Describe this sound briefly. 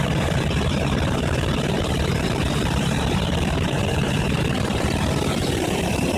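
Helicopter engine and rotor noise heard from inside the cabin in flight: a loud, steady drone with a constant low hum and a steady high whine over it.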